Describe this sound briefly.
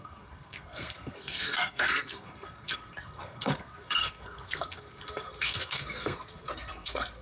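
Dishes and a plastic cup handled at a meal table.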